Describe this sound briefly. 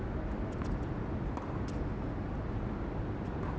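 Tennis balls struck by rackets during a rally.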